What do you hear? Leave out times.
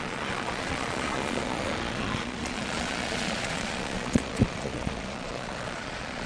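Road traffic on a snow- and slush-covered street, tyres swishing through slush as vehicles pass.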